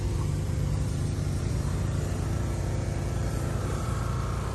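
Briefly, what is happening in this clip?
1989 Honda Accord's four-cylinder engine idling steadily through a patched-up exhaust.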